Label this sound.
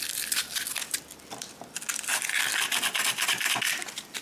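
file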